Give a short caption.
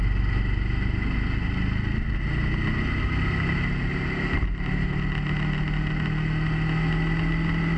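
Motorcycle engine under way on a winding road.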